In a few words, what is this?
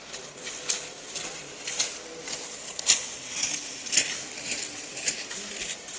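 cross-country skis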